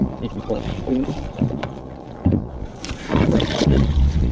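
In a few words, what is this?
fish splash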